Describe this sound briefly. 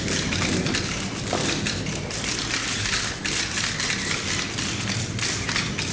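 Rapid, overlapping clicks of many press photographers' camera shutters and motor drives, firing continuously.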